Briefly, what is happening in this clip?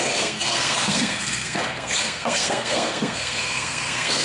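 Radio-controlled monster trucks running on a concrete floor: motors whining and revving up and down, tyres scrubbing, with repeated knocks from landings and hits on wooden ramps.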